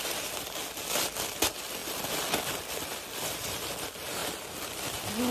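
Tissue paper crinkling and rustling steadily as it is unwrapped from a crocheted toy, with a few sharper crackles in the first half.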